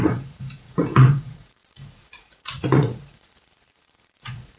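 K'nex plastic rods and connectors clicking and snapping as they are pressed together, about four separate sharp clicks with brief plastic rattles after them.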